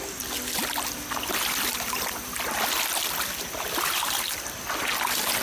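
Shallow stream water trickling over pebbles, with many small irregular splashes and gurgles.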